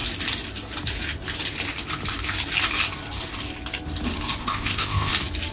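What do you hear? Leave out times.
Hands fitting an acrylic footboard onto an electric scooter's deck: irregular scratchy rustling and light plastic clattering as the board is handled and pressed down onto double-sided tape.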